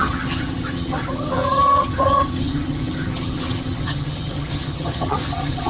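Chickens clucking: two short calls a little over a second in, then fainter clucks near the end.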